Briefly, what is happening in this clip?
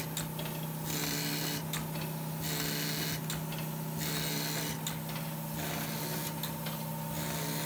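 Pneumatic needle seeder at work: a steady machine hum.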